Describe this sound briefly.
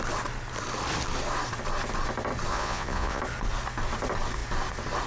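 Small paintbrush stroking and dabbing wet oil paint onto a canvas: a run of short, irregular scratchy brush strokes.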